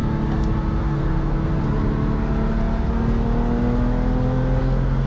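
Porsche 996 GT3's 3.6-litre flat-six heard from inside the cabin, pulling in a gear with its pitch rising slowly from about two seconds in, over a low rumble of tyre and road noise. The engine is running on after its crank pulley has snapped.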